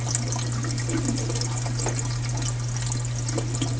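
Water trickling and dripping through a hang-on-back aquarium overflow as it drains down after its return pump has been switched off, with small irregular drips over a steady low hum.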